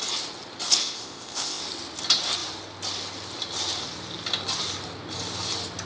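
A hand tossing crisp fried sago-pearl chivda in a stainless-steel bowl: dry rustling, rattling swishes of the pearls against the steel, about one a second. There are sharper clatters about half a second in and again about two seconds in.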